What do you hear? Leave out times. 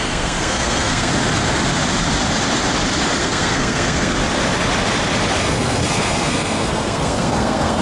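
Ocean surf breaking and washing up on a beach: a continuous rush of waves that swells and eases.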